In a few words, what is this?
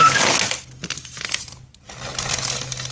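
plastic bag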